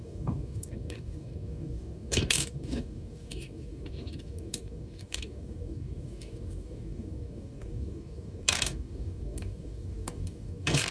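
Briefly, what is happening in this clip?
Small plastic Lego pieces clicking and clattering on a wooden tabletop as they are pulled apart and set down.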